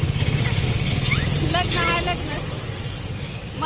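Low rumble of a vehicle engine running, which weakens about two and a half seconds in, under women's voices.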